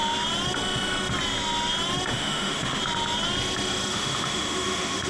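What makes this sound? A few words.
wiper motor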